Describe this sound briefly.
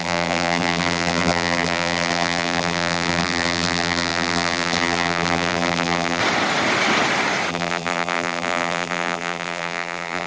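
A multi-storey concrete building collapsing: one long, loud crash of falling concrete and masonry.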